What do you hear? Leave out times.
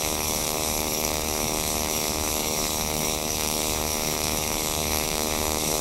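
Steady electrical mains hum with a faint high whine and hiss, unchanging throughout.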